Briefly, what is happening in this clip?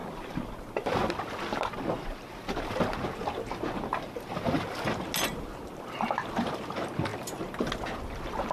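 Wind buffeting the microphone and water slapping against a small boat's hull, with irregular light knocks of a knife slicing a red onion on a cutting board.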